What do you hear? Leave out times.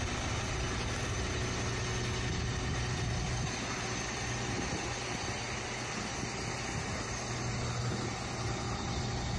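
Rear-mounted diesel engine of a Neoplan Cityliner coach idling steadily, a constant low hum, with wind buffeting the microphone now and then.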